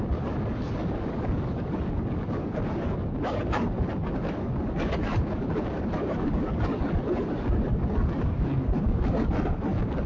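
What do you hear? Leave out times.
Steady low rumble of wind on the microphone and road noise from a motorcycle travelling along a paved road.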